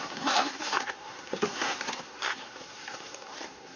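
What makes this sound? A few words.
zipper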